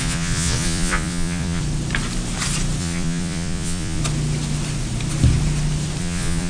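Pages of a paperback book being leafed through: faint, scattered paper flicks and ticks over a steady low room hum, with one soft low thump about five and a half seconds in.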